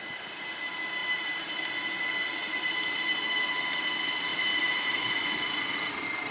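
SNCB Siemens Desiro ML (AM 08) electric multiple unit rolling past on the rails, growing louder, with a steady high-pitched squeal of several tones over the running rumble. Some of the higher tones cut out about five and a half seconds in.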